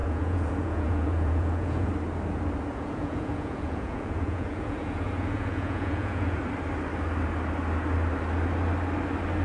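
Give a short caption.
Steady low hum and rumble of an Airbus A319 airliner being pushed back by a tow tug.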